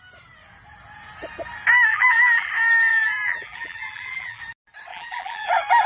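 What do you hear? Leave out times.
Game roosters crowing one after another, crow after crow with short gaps between. Some crows overlap, from more than one bird.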